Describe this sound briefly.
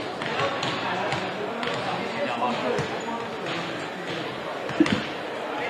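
Basketballs bouncing on the hardwood floor of a large sports hall as wheelchair basketball players warm up, irregular thuds over indistinct background voices.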